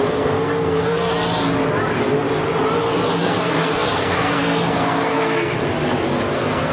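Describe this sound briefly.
Several winged sprint cars' V8 engines running hard together around a dirt oval, their pitch rising and falling continuously as the cars accelerate and back off through the laps.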